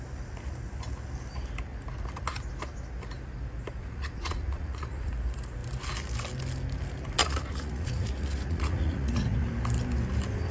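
Cardboard packaging being handled: scattered clicks, taps and scrapes as a rigid black box is lifted and turned, the sharpest click about halfway through. Under it runs a steady low rumble that grows louder and hums faintly in the last few seconds.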